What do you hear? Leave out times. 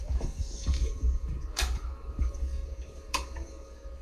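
A running desktop PC's fans giving a steady low hum with a faint tone, broken by several sharp clicks.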